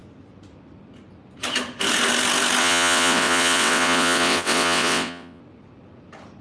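Hand-held power drill run in a short blip, then held on for about three seconds with a split-second break near the end.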